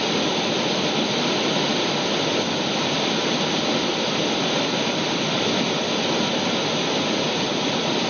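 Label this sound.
static noise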